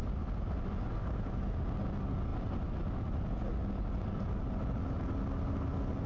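Semi truck cab at highway speed on a wet road: a loud, steady low rumble of engine and road noise.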